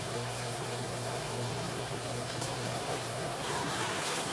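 Tap water running into a stainless steel sink full of water while gloved hands swish leafy greens about. Splashing grows about four seconds in as a bunch is lifted out and water pours off it, over a steady low hum.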